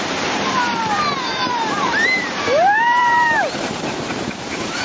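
Steady wind and water noise of a motor boat underway, with high sliding calls from children's voices over it; the longest and loudest call rises, holds and falls about two and a half seconds in.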